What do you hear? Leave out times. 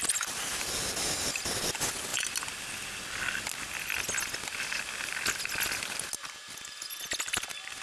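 Close-up kitchen handling sounds of frosting cupcakes: a spatula scraping a plastic tub of frosting and spreading the icing, with many small clicks, taps and rustles.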